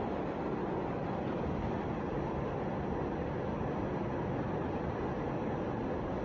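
New York City subway car (B train) running at speed, heard from inside the car: a steady, loud noise of wheels on rails and the car body, with no change in pace.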